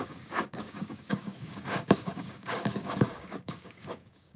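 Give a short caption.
Raw minced beef kneaded by hand in a bowl: irregular wet squishing and slapping.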